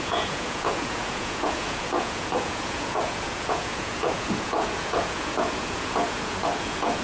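Pen tip tapping and clicking on an interactive display screen while writing by hand. The light, irregular clicks come about two a second.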